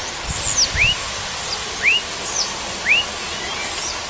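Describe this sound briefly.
Birds calling.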